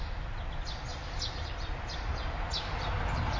all the mornings of the ... - aug 10 2013 saturday 10:07